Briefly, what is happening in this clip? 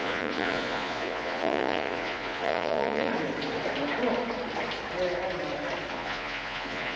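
Water splashing and rushing steadily in a narrow cave passage as mud-covered cavers work their way through liquid mud. Their muffled voices come through at times.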